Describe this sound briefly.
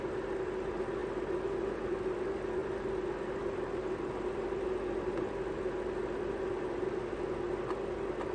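BMW 7 Series E66 engine idling steadily with the air conditioning running on high, a constant hum that does not change.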